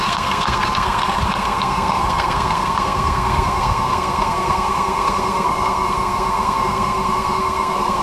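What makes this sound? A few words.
horse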